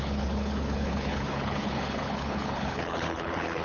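Helicopter's turbine engine and rotor running, a steady drone heard inside the cabin. About three seconds in it changes to a helicopter running on the ground heard from outside.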